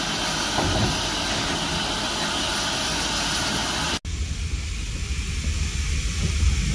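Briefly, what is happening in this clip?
Great Western tank steam locomotive standing at the platform, hissing steadily as it lets off steam.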